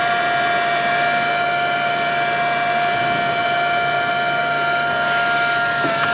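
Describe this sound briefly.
HumminGuru ultrasonic vinyl record cleaner running with its basin empty of fluid, the record spinning: a steady motor whine made of several high tones over a low hum.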